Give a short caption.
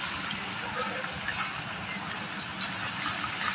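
Chicken kabab pieces deep-frying in hot oil in an iron kadai: a steady sizzle with many small crackles.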